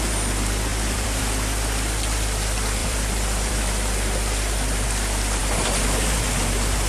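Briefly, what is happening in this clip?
Muddy stream water rushing steadily through a breached beaver dam, over the low, steady running of an excavator's engine.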